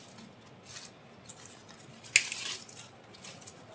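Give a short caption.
Tender amaranth (chaulai) stems and leaves being snapped off by hand.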